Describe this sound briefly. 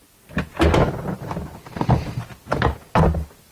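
A series of about ten hard plastic knocks and thunks, spaced irregularly, from a Milwaukee Packout tool box being handled: its hinged front doors swung shut and its parts latched and worked by hand.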